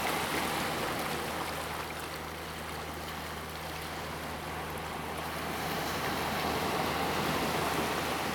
龍門村, Huxi Township - At the beach
At the beach, sound of the Waves, There are boats on the sea
Zoom H2n MS+XY